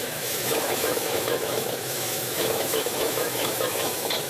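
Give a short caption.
Shredded vegetables sizzling in a hot wok as a ladle stirs and tosses them, with occasional sharp clicks of the ladle against the metal.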